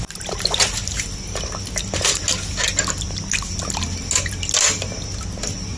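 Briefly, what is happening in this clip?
Hands washing pieces of cut rohu fish in a metal bucket of water: light splashing and sloshing.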